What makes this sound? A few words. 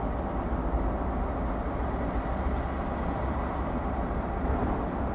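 diesel locomotive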